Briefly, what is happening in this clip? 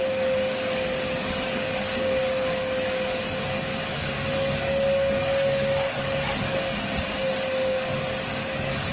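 Steady machine drone: a single held whine that wavers slightly in pitch over an even rushing hiss.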